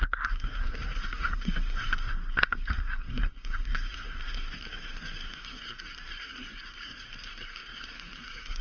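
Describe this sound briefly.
Underwater camera audio: water noise and crackling against the housing, with several hissing bursts of exhaled bubbles from a scuba regulator.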